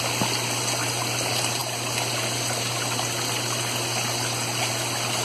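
Water running steadily down a small pump-fed garden pond waterfall, with a steady low hum underneath.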